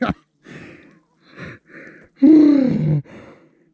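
A man gasping and breathing sharply from the shock of cold river water, with one loud, drawn-out falling groan about two seconds in and a short cry near the end.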